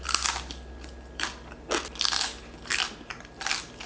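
Close-up chewing and crunching of crispy roast pig skin (lechon), a string of irregular crunches several times over the four seconds.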